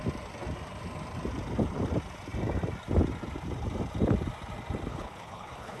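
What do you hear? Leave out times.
Scania truck's diesel engine running as the truck pulls slowly forward.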